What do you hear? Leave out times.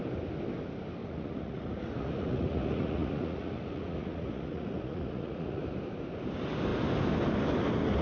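Small ocean waves breaking and washing up a sandy beach, the surf swelling and easing.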